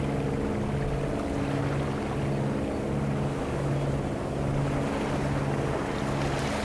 Teignmouth, UK - Teignmouth Beach.
Teignmouth beach at the entrance to the Teign Estuary. Recorded with a Zoom H2N recorder and Rycote windshild. Sounds of the sea, a fishing boat and dogs barking.